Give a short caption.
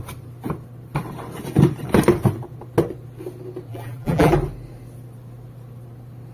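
Handling noises from unboxing a monitor light bar and its remote: scraping and rustling of the box and parts.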